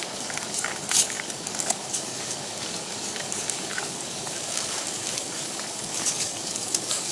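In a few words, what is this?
tree climbing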